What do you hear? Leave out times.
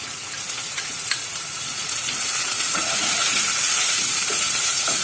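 Onion, bell pepper and freshly added diced tomato sizzling in olive oil in a pan, stirred with a wooden spoon that scrapes the pan as it goes.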